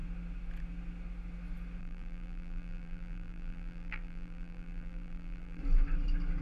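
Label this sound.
truck engine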